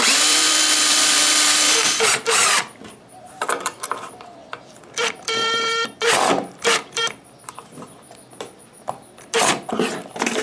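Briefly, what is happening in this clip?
Cordless drill and cordless screwdriver running in about five short bursts with a steady motor whine, drilling pilot holes and driving small brass screws into wood to fasten a brass latch. Short clicks and rattles of screws and handling come between the bursts.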